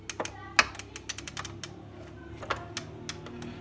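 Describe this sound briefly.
A stopped stand mixer being handled.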